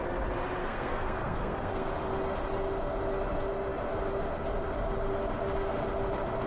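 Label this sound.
e-bike motor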